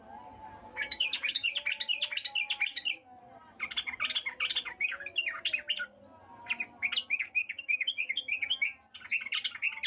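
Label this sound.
bulbul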